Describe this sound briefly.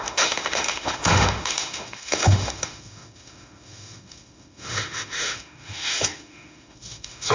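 Chef's knife sawing through raw pork on a plastic cutting board.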